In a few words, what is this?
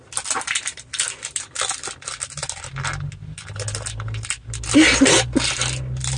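plastic packaging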